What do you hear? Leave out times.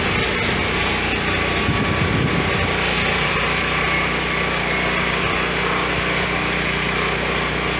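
Petrol engine of a 12-inch swingblade sawmill running steadily at high speed, spinning its circular blade as the saw head travels along the log.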